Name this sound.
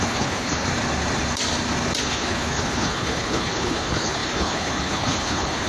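truck engine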